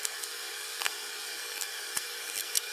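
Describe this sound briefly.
A few light clicks of lasting pliers working leather over a shoe last, against steady room noise.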